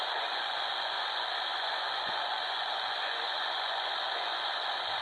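Steady shortwave static hiss from the speaker of an XHDATA D-808 portable receiver in upper-sideband (SSB) mode.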